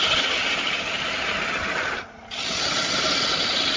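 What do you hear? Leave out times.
Wood lathe spinning a cedar blank as a turning chisel cuts into it: a rough, steady shearing of wood with a high whine, broken several times by brief gaps.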